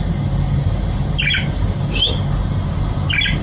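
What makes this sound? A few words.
budgie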